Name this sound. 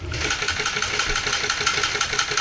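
airsoft gun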